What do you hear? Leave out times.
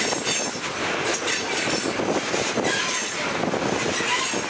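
Freight train tank cars rolling past, steel wheels clattering on the rails.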